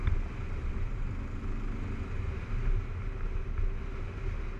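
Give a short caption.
Kawasaki KLR 650's single-cylinder engine running steadily under way on a dirt and gravel road, under a heavy low wind rumble on the microphone.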